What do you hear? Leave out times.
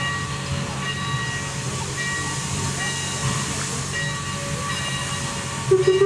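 Steam locomotive whistle blowing two blasts over a steady hiss of steam.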